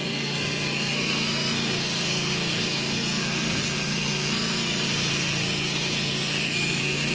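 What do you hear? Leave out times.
Portable sawmill running steadily, its engine holding a constant note while the blade cuts through a pin oak log.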